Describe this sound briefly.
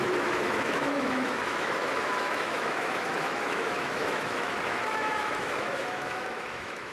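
Audience in an auditorium applauding.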